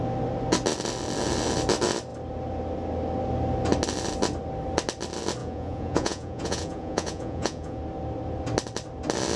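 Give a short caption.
MIG welder arc crackling on thin-gauge auto body sheet steel.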